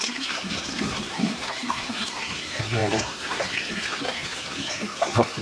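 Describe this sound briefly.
Water splashing and sloshing in a bathtub as a puppy paddles and scrabbles through shallow, sudsy bathwater, over a steady watery hiss.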